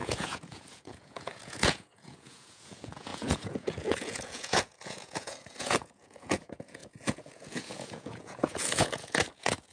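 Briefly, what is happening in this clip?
Packaging being handled, torn and crumpled: irregular crinkling and tearing with sharp clicks and knocks.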